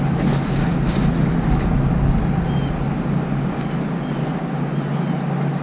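A steady low mechanical hum with a few faint, short high chirps over it.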